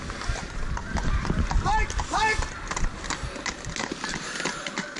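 Horse's hooves clopping on a tarmac lane, a string of irregular knocks, with two short rising cries about one and a half to two and a half seconds in.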